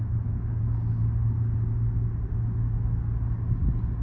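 Distant engine noise: a steady low hum over a rumble, with a soft knock near the end.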